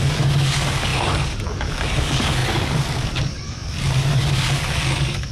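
Tall bamboo swing going back and forth, a rushing swell about every two seconds as it passes, over wind rumbling on the microphone.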